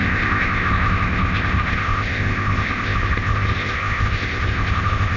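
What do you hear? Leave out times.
Ski-Doo snowmobile engine running steadily at trail speed as it is ridden.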